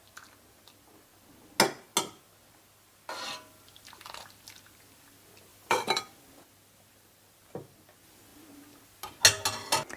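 A metal skimming ladle clinks and taps against a stainless steel pot and a porcelain serving dish as boiled potato dumplings are lifted out of the water one at a time. There are several brief, sharp clinks spaced a second or more apart, one of them ringing briefly, with quiet stretches between.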